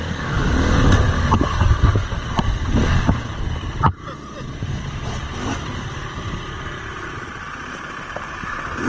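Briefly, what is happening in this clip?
Off-road motorcycle engines running on a rocky climb, the nearest a KTM 350 EXC-F four-stroke single.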